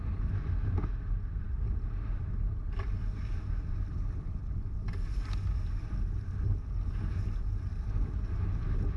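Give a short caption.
Heavy wind rumble on a board-mounted action camera's microphone, with water rushing and splashing past a wingfoil board as it rides.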